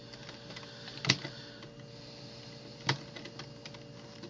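A few scattered clicks of computer keys, the two loudest about a second and a quarter in and about three seconds in, over a faint steady electrical hum.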